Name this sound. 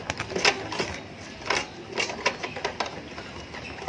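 cloth wiping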